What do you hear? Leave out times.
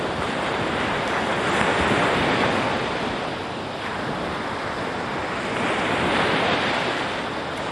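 Ocean surf.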